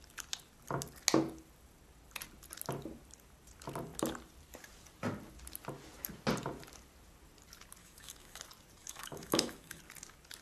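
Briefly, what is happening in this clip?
Clear slime thick with glitter being kneaded and squeezed by hand, giving irregular, quiet squelches and small crackling pops.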